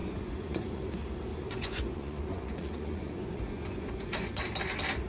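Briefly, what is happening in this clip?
A steady low hum.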